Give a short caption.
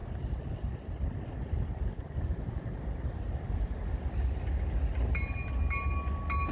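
Diesel locomotive rumbling low as it rolls in slowly.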